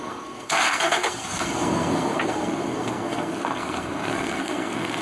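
Car engine started about half a second in, with a short loud burst of cranking, then running steadily.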